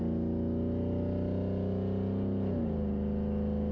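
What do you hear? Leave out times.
2011 GMC Sierra's 5.3 L V8 running loud with its exhaust removed back to the Y-pipe, pulling under way with the engine note climbing slowly.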